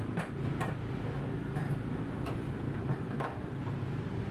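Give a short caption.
Small objects being handled and set down on a hard tabletop: a wire birdcage, small plastic pots and figurines, giving about six sharp, separate knocks.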